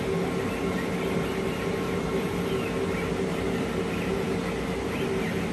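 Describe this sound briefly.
Glowforge Pro laser cutter running as it cuts cardboard: a steady drone of its fans, with short faint whines from the motors moving the laser head.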